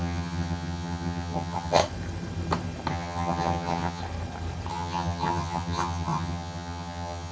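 Water poured from a plastic bottle into a plastic shaker cup, heard as small glugs and splashes with a few light plastic clicks, over a steady low electrical hum.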